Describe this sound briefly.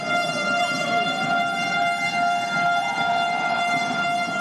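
One long, loud horn tone held steady without a break, over a background of noise from the gym.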